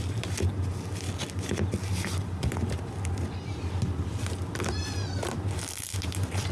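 Soft, puffy slime being squeezed and kneaded by hand: wet squishes and small crackling pops, loudest about five and a half seconds in. A brief squeaky, meow-like tone about four and a half seconds in.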